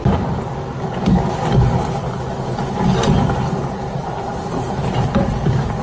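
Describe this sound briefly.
Scattered knocks and clinks of kitchen utensils: metal tongs tapping against a stainless steel pot as cooked noodles are lifted out, about five separate strikes.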